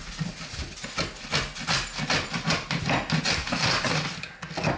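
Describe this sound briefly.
Wood chisel scraping and paring high spots off a bare particleboard countertop, in rapid, uneven strokes with short pauses.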